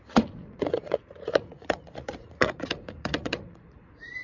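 Lid of a plastic food container being tapped and clicked, an irregular run of sharp plastic clicks. It is a feeding signal meant to lure a cat home.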